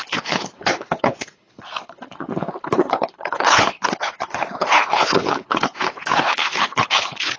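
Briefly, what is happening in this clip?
Foil-lined trading-card pack wrappers being crinkled and torn open, with cards handled and stacked, in irregular bursts of crackling.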